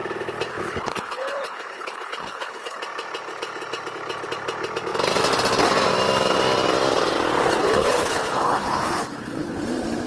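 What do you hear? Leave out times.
Yamaha XT250's single-cylinder engine running steadily as the bike moves off along a dirt trail.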